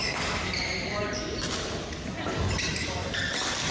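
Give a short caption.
Badminton hall sounds: scattered sharp knocks of rackets hitting shuttlecocks and feet landing on the court floor, over indistinct voices.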